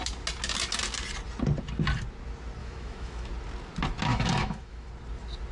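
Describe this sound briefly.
DeWalt cordless drill/driver removing screws from a plastic blower housing and its motor. It runs in repeated short bursts, each speeding up and winding down, with clicks and clatter of screws and parts being handled between bursts.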